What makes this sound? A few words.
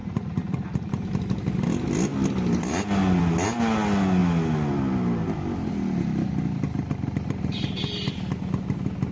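motorcycle engine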